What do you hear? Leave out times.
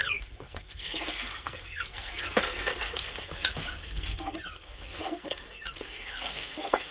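Dry straw and stalks rustling and crackling as they are fed by hand into a clay tandoor oven over glowing embers.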